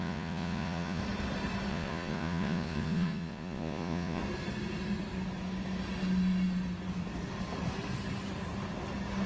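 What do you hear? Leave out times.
Empty Norfolk Southern freight flatcars rolling past: a steady rumble and rattle of steel wheels on the rail, with a few thin squealing tones from the wheels.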